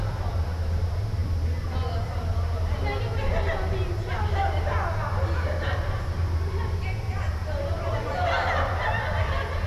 Ascolto il tuo cuore, città, I listen to your heart, city. Several chapters **SCROLL DOWN FOR ALL RECORDINGS** - Easter Monday afternoon with laughing students in the time of COVID19: Soundscape.
"Easter Monday afternoon with laughing students in the time of COVID19": Soundscape.
Chapter CLXVI of Ascolto il tuo cuore, città. I listen to your heart, city
Monday, April 5th, 2021. Fixed position on an internal terrace at San Salvario district Turin, One year and twenty-six days after emergency disposition due to the epidemic of COVID19.
Start at 3:58 p.m. end at 4:23 p.m. duration of recording 25’00”